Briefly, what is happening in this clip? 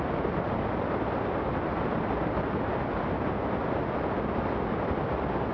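Maule M7-235-C light airplane on a low approach and landing, its engine and propeller running steadily under heavy rushing wind noise on an outside-mounted camera.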